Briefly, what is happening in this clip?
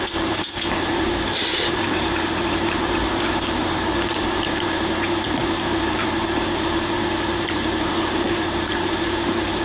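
A person slurping and chewing spaghetti peperoncino.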